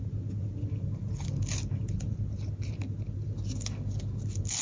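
Fingers handling and fitting small foam flower pieces: soft scattered scrapes, crinkles and clicks, with a louder crinkling rustle near the end, over a steady low hum.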